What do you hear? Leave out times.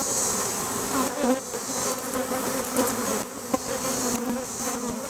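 A dense mass of honey bees buzzing in a loud, steady hum as they are released from a removal box onto a hive. The bees are defensive, which the beekeepers suspect may be a sign of partly Africanized bees. A few light knocks come from handling the hive boxes.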